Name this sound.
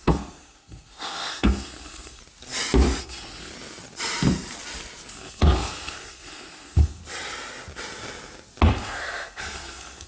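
footsteps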